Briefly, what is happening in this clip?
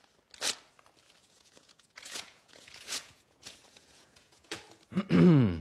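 A paper letter being torn by hand.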